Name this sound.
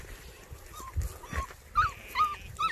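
puppy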